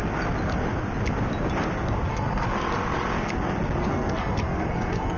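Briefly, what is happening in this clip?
Motorcycle on the move.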